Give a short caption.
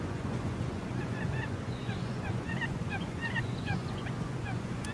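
White-breasted waterhen calling: rapid series of pitched notes in repeated bursts.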